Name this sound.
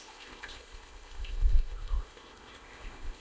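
pouring liquid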